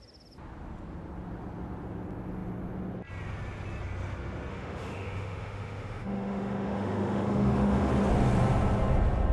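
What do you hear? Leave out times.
Vehicle engine running with a steady low hum.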